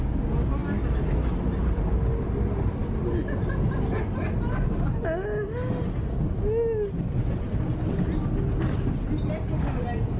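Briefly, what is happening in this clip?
Steady engine and road rumble heard from inside a moving bus.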